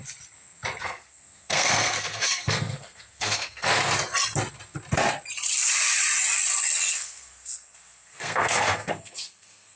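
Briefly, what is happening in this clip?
Kitchen prep: a knife knocking on a cutting board and a spoon and ingredients clattering in an aluminium pot, in many separate sharp knocks.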